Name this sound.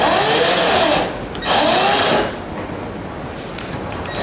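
cordless drill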